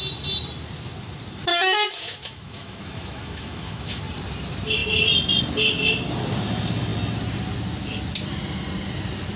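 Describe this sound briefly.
Steady noise of road traffic passing, with vehicle horns honking several times.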